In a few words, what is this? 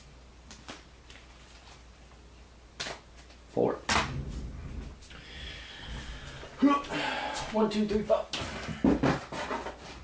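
handling clicks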